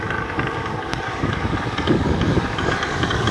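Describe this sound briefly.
Laser 80 diesel four-stroke engine of a radio-controlled model plane running in flight.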